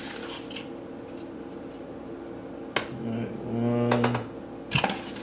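Plastic scoop working whey protein powder out of a tub and into a blender jar: a soft rustle of powder at the start, then sharp clicks about three seconds in and again about five seconds in as the scoop knocks on the rim. A short low hummed voice sits between the two clicks.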